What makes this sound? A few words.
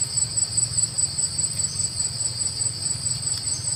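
insects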